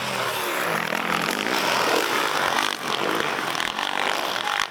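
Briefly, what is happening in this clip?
Motocross dirt bike engine revving up and down as the rider accelerates and backs off, its pitch rising and falling with each throttle change.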